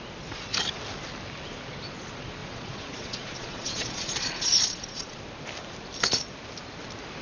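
A few light metallic clinks: a single click, then a short jingling cluster about three and a half to four and a half seconds in, then another sharp click, over a faint steady outdoor background.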